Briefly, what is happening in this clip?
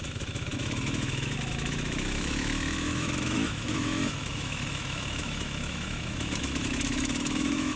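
KTM dirt bike's engine running at low speed on a trail, revs rising and falling with the throttle.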